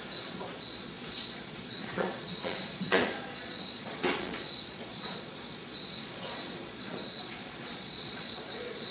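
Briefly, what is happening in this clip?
Crickets chirping in a fast, even pulse that never lets up, over a faint low hum of distant traffic.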